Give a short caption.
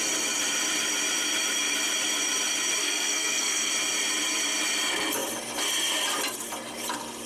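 Drill press running, its twist bit cutting a bolt hole through an iron pipe flange. A few small clicks come first.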